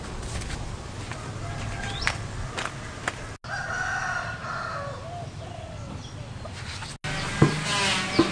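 A rooster crowing, one long drawn-out call about three and a half seconds in, with a few sharp clicks before it and other bird calls near the end.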